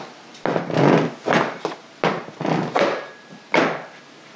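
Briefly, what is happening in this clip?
Kitchen handling sounds while fitting pastry into a metal tart pan: about six sharp knocks of the pan and a wooden board against a stainless-steel counter, with rubbing and scraping between them.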